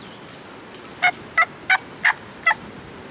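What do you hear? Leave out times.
Wild turkey yelping.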